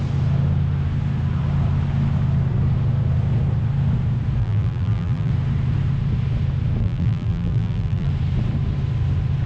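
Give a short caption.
Motorboat engine running steadily, a constant low hum mixed with the rush of wind and water.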